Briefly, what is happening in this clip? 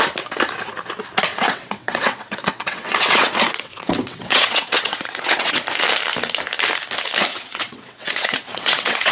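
A cardboard blind box being opened and the silver foil bag inside crinkling as it is handled and pulled open by hand. The crackling is dense and irregular throughout.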